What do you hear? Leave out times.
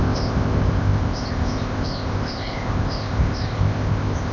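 Small birds chirping: about a dozen short, high, falling chirps at irregular intervals, over a steady low hum.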